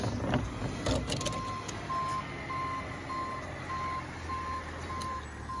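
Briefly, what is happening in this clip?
Front-loader garbage truck's diesel engine running and revving as it works its lift arms.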